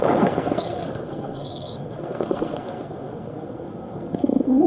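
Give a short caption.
Pigeons cooing over and over in low tones.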